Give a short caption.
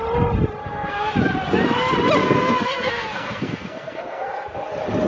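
Radio-controlled speed boats running flat out, their motors whining in several pitches that rise and fall as they race and turn, with low rumbling gusts underneath.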